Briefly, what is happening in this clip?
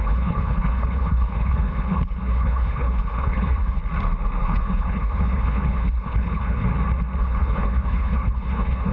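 Steady wind rush and road rumble on a bicycle-mounted camera's microphone while riding a road bike, with a few faint knocks from bumps in the road.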